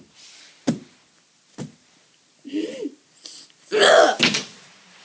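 A few soft thumps as stuffed toys are handled and set down on carpet. A brief hummed voice sound comes about two and a half seconds in, and a louder voice-like sound follows about a second later.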